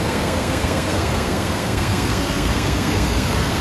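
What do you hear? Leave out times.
River water pouring over a curved dam spillway and crashing through boulder rapids below it: a steady, loud rush of whitewater.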